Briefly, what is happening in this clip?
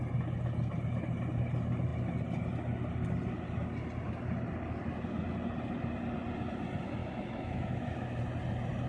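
Zukai 600 combine harvester running steadily while cutting barley.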